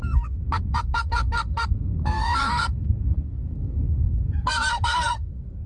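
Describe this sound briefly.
Hand-blown goose call imitating greater white-fronted geese: a two-note honk, a quick run of about seven short clucks, a longer honk.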